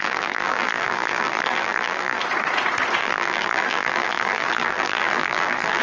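Audience applauding, with one person's claps close to the microphone standing out sharply and evenly at about three a second.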